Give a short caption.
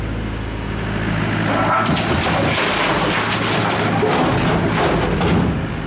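Diesel engine of a Doosan DX55W wheeled mini excavator running steadily, its note shifting as the hydraulics take load while the bucket digs.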